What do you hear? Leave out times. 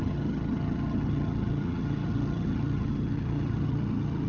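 CFMoto 1000 ATV's V-twin engine running under way while riding.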